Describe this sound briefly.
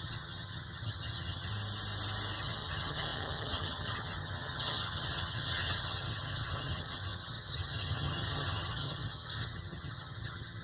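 Cutting torch hissing steadily as it cuts scrap metal, a continuous high-pitched hiss with a steady low hum underneath.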